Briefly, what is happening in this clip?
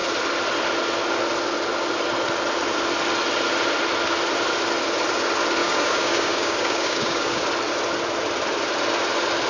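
Claas Lexion 660 combine harvester working, threshing and unloading grain on the move into a trailer pulled alongside by a John Deere 6195R tractor.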